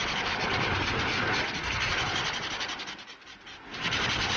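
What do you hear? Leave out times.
Paintbrush scrubbing and stroking colour onto damp paper.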